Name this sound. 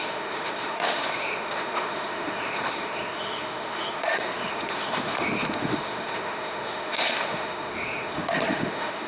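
softball practice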